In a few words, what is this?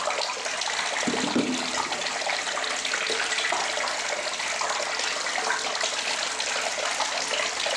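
bathtub tap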